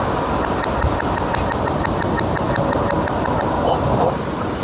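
A kitchen knife blade tapping quickly on a frozen water balloon, light ringing ticks about six a second for some three seconds, played backwards.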